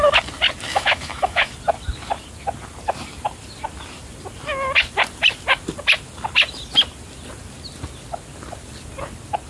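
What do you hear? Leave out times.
Chukar partridge calling.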